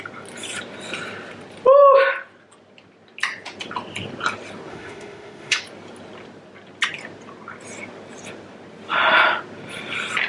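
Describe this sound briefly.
Close-up eating sounds from someone working through very spicy saucy prawns: chewing, wet smacks and small clicks, with a few breathy huffs against the heat.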